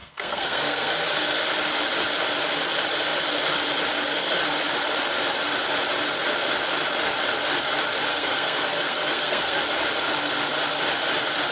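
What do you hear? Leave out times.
Countertop blender running at high speed, blending a thick herb and hemp seed dressing.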